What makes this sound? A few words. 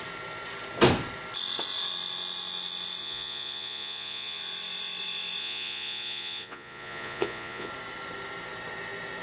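grinding wheel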